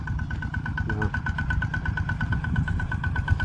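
Small homemade tractor's engine running steadily with a rapid, even chug of about nine beats a second.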